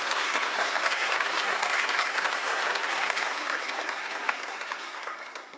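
Audience applauding: many people clapping steadily, then dying away near the end.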